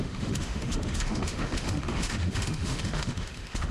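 Mountain bike riding down a rough dirt trail: knobby tyres rumbling over dirt and roots, the bike rattling and clattering in quick clicks over the bumps, with wind buffeting the microphone.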